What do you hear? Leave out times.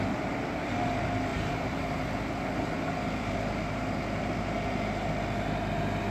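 Diesel engine of a JCB excavator running steadily as the machine works, its pitch shifting slightly now and then.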